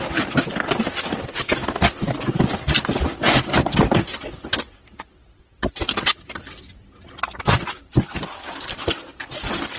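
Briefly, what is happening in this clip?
Cardboard packaging and plastic wrap rustling and crinkling in irregular bursts as a robot vacuum is unpacked by hand.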